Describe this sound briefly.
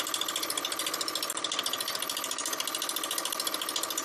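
Janome electric sewing machine stitching through fabric, running at a steady speed in three stretches.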